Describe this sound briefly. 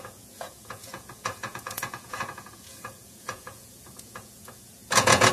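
A utensil stirring flour-coated vegetables in butter in a pot: scattered light ticks and scrapes against the pot.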